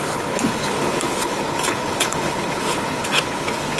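Small pointed craft scissors snipping thin die-cut card: a scatter of faint, sharp little snips at irregular intervals.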